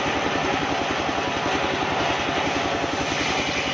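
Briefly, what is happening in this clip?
Engine-driven circular sawmill running, its large blade ripping a soft kapok (randu) log lengthwise, over the engine's steady, rapid beat.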